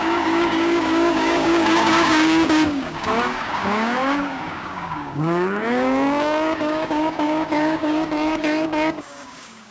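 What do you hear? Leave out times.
Nissan 350Z drift car's engine held at high revs, with tyre squeal as it slides sideways.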